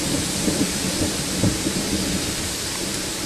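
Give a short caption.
Low, gusting rumble of a thunderstorm.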